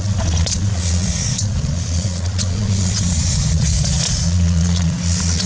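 A metal pot of water boiling hard over a wood fire: a steady low bubbling rumble and hiss, with a sharp click about once a second.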